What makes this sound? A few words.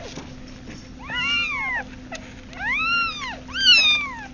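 kitten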